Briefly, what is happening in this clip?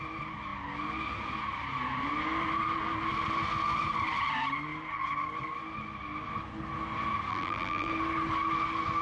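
A car spinning doughnuts: the tyres squeal in a steady high two-tone squeal, while the engine revs rise and fall over and over beneath it.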